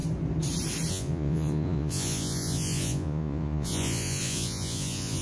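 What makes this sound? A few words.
spray gun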